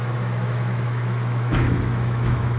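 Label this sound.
mechanical hum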